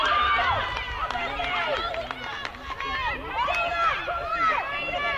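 Several high-pitched voices shouting and calling out over one another, with no single voice standing out.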